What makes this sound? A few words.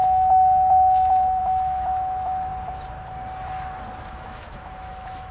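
warning chime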